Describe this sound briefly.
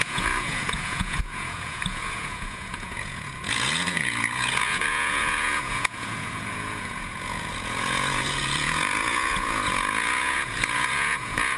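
A 450cc single-cylinder four-stroke sport quad's engine, heard from on the machine, revving up and down again and again as it is ridden hard round a motocross track, with short drops as the throttle is closed for turns and shifts.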